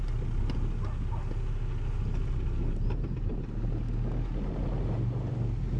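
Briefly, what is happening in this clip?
UAZ Patriot SUV's engine running under load as it drives through mud and sand, with a steady low drone.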